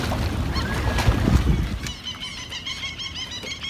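Wind and boat noise on the microphone, then, about two seconds in, a chorus of short, rapidly repeated bird calls.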